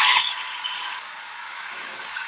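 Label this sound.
lathe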